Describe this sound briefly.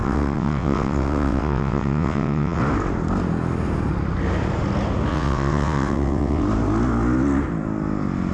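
Honda CRF450R's single-cylinder four-stroke engine revving up and down over and over, heard close from on board as the bike is ridden around a dirt motocross track.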